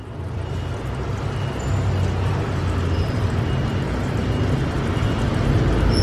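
Chicken and eggplant simmering in a pan on the stove: a steady hiss over a low hum that slowly grows louder. A thin high whistle joins near the end.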